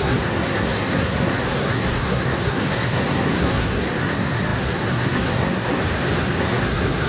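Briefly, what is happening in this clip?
Lasifashaj waterfall, a powerful river cascade, pouring over rock in a loud, steady rush of water.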